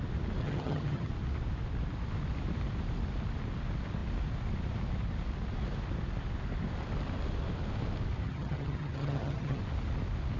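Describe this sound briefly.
Wind blowing over the microphone of an action camera mounted on the roof of a moving car, a steady low rumble with road noise from the tyres underneath.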